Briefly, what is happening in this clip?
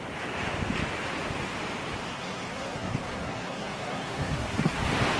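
Sea surf washing onto a sandy beach, with wind gusting on the microphone.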